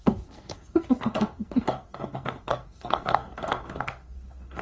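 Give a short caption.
A doodle dog chewing an empty plastic water bottle: the thin plastic crackles and crinkles irregularly under its teeth and paws.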